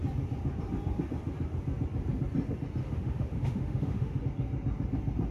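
Local passenger train running along the track, heard from aboard a carriage: a steady low rumble of the wheels and carriage, with one sharp knock about three and a half seconds in.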